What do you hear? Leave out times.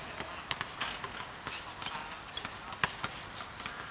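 Basketball bouncing on a hard court in irregular sharp thumps, with players' voices calling out in the background.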